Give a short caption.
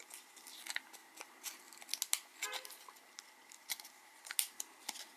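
Foil pouch of a LiPo battery cell being peeled and torn off by hand, crinkling and crackling in irregular bursts with short pauses between.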